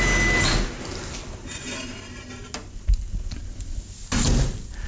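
Kitchen dishes and cookware clattering and knocking as they are handled, with the loudest clunk about four and a half seconds in. A steady hum with faint high tones stops about a second in.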